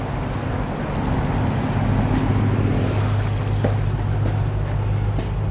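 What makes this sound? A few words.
boat engine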